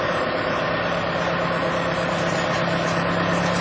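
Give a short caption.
Forklift running, its engine and hydraulics giving a steady drone while it handles drums.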